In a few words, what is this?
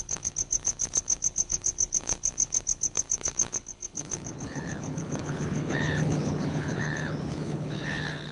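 cricket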